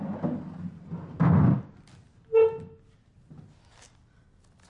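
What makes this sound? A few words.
tissue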